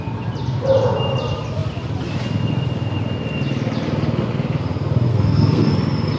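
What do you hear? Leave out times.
Outdoor ambience of birds chirping, with many short high calls and whistles.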